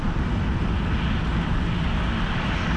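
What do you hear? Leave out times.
Bicycle riding noise: a steady low rumble of wind on the microphone and tyres on the road.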